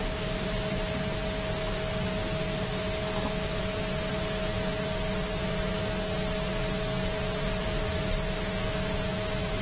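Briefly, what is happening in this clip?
Room tone: a steady hiss with a faint, even electrical hum.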